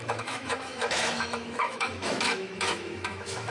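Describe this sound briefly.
A steel hand tool scraping and chipping flux slag off a gasless flux-core weld bead on a steel channel, giving irregular metallic scrapes and sharp clicks.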